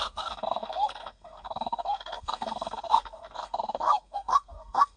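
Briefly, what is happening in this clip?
White-breasted waterhen calling. It starts as a dense, harsh run of calls.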